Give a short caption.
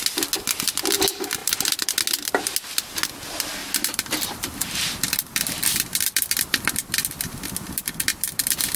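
Wood fire crackling and popping in a Pomoly T1 Mini titanium wood stove, with dense sharp snaps.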